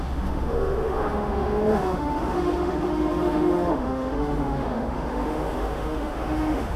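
Twin 750KV electric motors of a 2.35 m (94-inch) MHZ RC speedboat running at speed, the pitch of their drone stepping up and down with the throttle and dropping away near the end; likened to a Mustang 5.0 V8. Wind rumbles on the microphone underneath.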